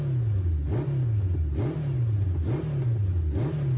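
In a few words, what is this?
motorcycle engine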